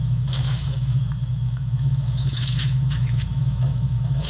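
Crumpled aluminium foil and a clear plastic sheet rustling and crinkling as they are slid across the table, in a few short bursts about halfway through and near the end, over a loud steady low hum.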